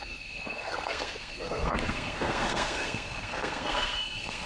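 Footsteps wading through shallow water in flooded marsh grass: several splashing, swishing steps, the loudest about two seconds in.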